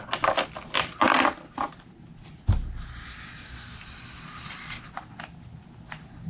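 Hands handling a Lego model: a run of sharp plastic clicks and crackles in the first second and a half, a dull thump near three seconds, then a faint soft hiss for about two seconds while the model is turned on a wooden turntable, with a few light clicks after.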